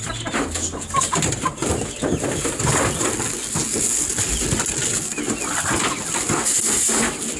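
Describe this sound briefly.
Aseel chickens shifting about in wire cages: rustling and scratching, a few sharp knocks and wing flaps.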